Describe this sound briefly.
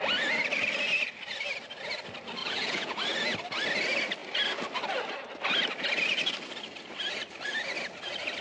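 Brushed electric motor and geared drivetrain of a Traxxas Rustler 4x4 RC truck whining, rising and falling in pitch as the throttle is opened and closed while it drives over dirt and grass.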